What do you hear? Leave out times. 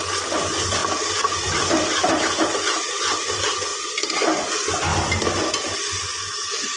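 Sliced onions, ginger and garlic sizzling steadily in hot oil in an open pressure cooker as they brown, with a steel spoon now and then stirring and knocking against the pot.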